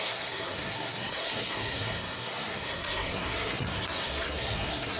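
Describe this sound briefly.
Shallow river water running over stones, with splashing as someone wades through it and a few sudden louder splashes or knocks. High-pitched chirping runs faintly in the background.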